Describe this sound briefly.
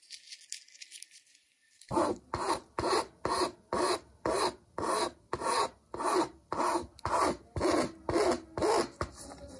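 Hand-worked abrasive rubbing on the knife, in regular back-and-forth strokes.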